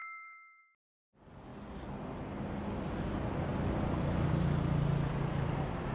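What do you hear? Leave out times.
Street traffic.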